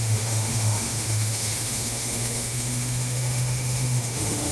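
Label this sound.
frying fish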